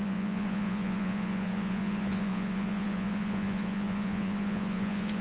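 Electric fan running: a steady hum with a constant rush of air.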